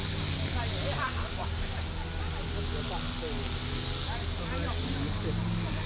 角板山公園, 桃園市復興區 - walking in the park
in the park, Lawn mower, Traffic sound, Tourists, Dog, The plane flew through